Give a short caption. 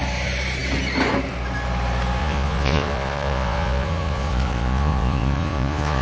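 Hitachi EX200 long-arm excavator's diesel engine running steadily.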